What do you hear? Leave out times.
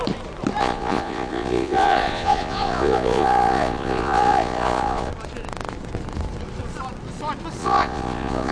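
Field hockey match in play: players shouting and calling to each other across the pitch, with several sharp cracks of hockey sticks striking the ball.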